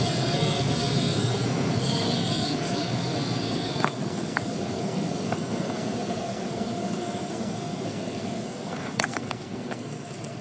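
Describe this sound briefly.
Car wash running.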